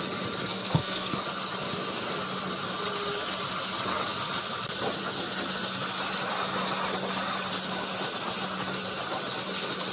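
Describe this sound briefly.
Pressure washer spraying a jet of water onto an old tree stump: a steady hiss of spray with the even hum of the washer's pump underneath, and a few brief clicks.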